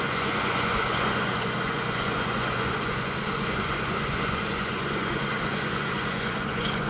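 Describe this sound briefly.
Fishing boat's engine running steadily, a low even hum with a hiss of water and wind over it, and a few brief knocks.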